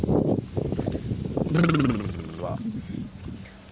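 A person's voice laughing and vocalizing without words. Pulsed sound comes in the first second, then one drawn-out sound falling in pitch about two seconds in, fading away near the end.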